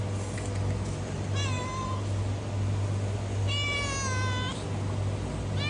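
Stray cat meowing three times: a short meow about one and a half seconds in, a longer one falling in pitch a little past the middle, and a short one at the end, over a steady low hum.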